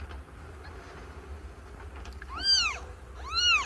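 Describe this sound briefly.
Cat mewing.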